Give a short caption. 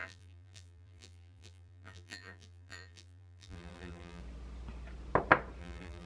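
Kitchen utensils tapping and clinking against dishes: chopsticks and a metal food container knocking on a ceramic bowl, as scattered sharp knocks.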